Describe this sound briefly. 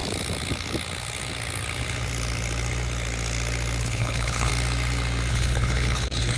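Ford New Holland 6610 tractor's four-cylinder diesel engine running steadily while it pulls a disc harrow through the field, growing louder as the tractor draws near.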